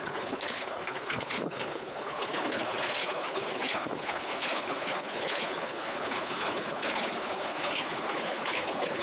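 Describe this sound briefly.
Potato harvesting machinery running: a steady mechanical clatter of conveyors and rollers, with many small sharp knocks as potatoes and clods tumble through.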